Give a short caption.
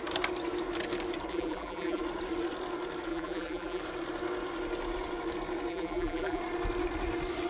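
Steady whine of a 1/10 scale RC crawler's electric motor and gearbox (Hobbywing Fusion) as it drives a Boom Racing BRX02 Land Rover Series III through mud.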